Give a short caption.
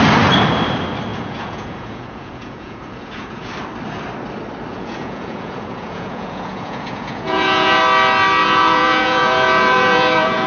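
Double-stack container train rolling past with steady wheel-on-rail noise.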